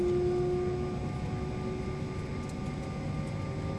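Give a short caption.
Whine of the Embraer 175's jet engines heard from inside the cabin: several steady tones slowly rise in pitch over a low, even rumble.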